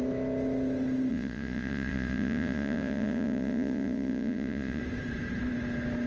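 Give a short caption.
Aurora Hellfire OZ26's 2575cc liquid-cooled DOHC V8 engine heard from on board while riding.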